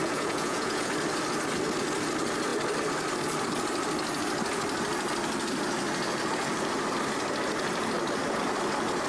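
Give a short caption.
Ride-on miniature railway train running steadily along its track, a constant mechanical running noise.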